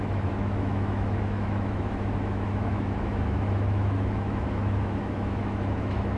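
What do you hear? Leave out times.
Steady low hum over a constant background hiss, unchanging throughout, with no other events.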